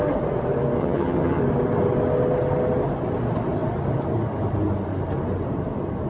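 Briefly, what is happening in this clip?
BMW M2's turbocharged 3.0-litre straight-six heard from inside the cabin on a hard track lap, rising and falling in pitch again and again as it accelerates, shifts and slows for corners, over road and tyre noise.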